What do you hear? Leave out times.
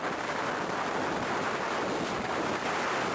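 Steady rushing roar of wind over a moving microphone at downhill speed.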